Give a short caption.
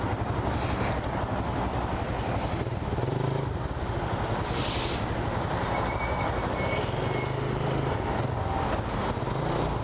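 Suzuki Raider R150 carburetted single-cylinder four-stroke motorcycle engine running as the bike pulls away and rides through city traffic.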